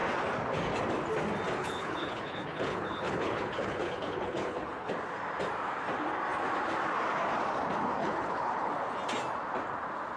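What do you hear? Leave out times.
Freight cars rolling through a hump classification yard.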